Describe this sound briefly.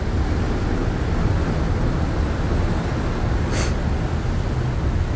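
Steady rush of sea water churning and breaking along the hull of a moving cruise ship, with low wind rumble.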